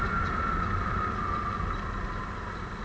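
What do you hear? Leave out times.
A Hero Splendor 100 cc motorcycle's single-cylinder engine running steadily on the move, with road noise.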